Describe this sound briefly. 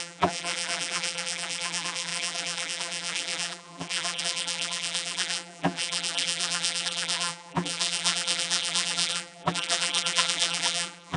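A wooden block rubbing a wet, coarse 120-grit abrasive powder slurry along a steel kitchen knife blade in long, straight strokes.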